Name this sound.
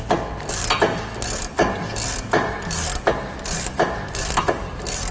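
ratchet wrench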